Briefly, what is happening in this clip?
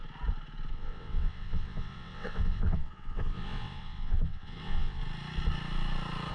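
Dirt bike engine running as the bike is ridden over a bumpy track, with repeated knocks and clattering from the bumps.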